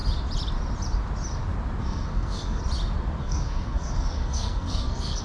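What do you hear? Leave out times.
Small songbirds chirping and singing in the trees, many short calls in quick succession, over a steady low rumble.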